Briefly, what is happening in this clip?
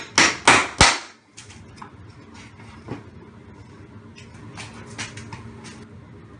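Hammer driving nails into an OSB board.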